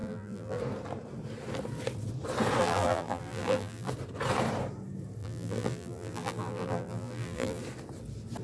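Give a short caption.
Dry, gritty charcoal chunks crunching and crumbling between bare hands, with many small crackles and loose grit pattering down into the powder.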